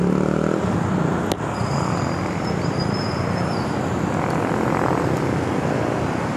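Steady road traffic: motorcycles and cars passing on a busy road close by, with an engine hum fading away in the first second. A single sharp click about one and a half seconds in.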